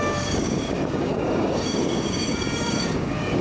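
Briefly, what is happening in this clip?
Old fire engines driving past sounding two-tone sirens (the German "tatütata").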